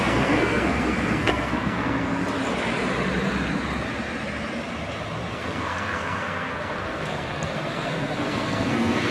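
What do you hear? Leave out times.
Road traffic: motor vehicles passing, the noise swelling and fading a few times.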